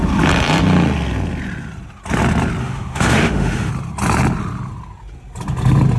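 Box Chevy Caprice's engine revved in short blips about five times over a steady low idle, the pitch rising and falling with each blip.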